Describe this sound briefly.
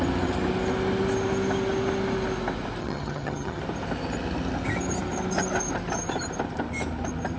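Caterpillar D6R XL crawler bulldozer's diesel engine running under load as it pushes soil and brush.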